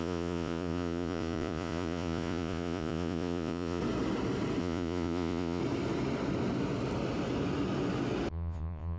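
Twin-engine Boeing 777 jet engines running steadily as the airliner taxis past. Near the end the sound cuts suddenly to the deeper rumble of another 777 at takeoff power on its takeoff roll.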